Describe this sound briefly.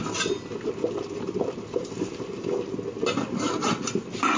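Dishes and kitchen utensils clinking and knocking against each other over a steady low rustle of handling. There are a few sharp clinks.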